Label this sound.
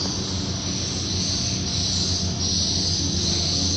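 insects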